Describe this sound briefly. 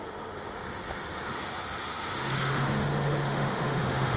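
Suzuki Jimny driving through shallow water and mud, its engine running steadily under throttle while water splashes and sprays off the wheels and body.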